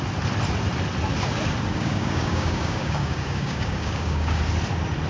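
Steady street noise of a busy open-air market: a low traffic rumble with faint scattered clatter.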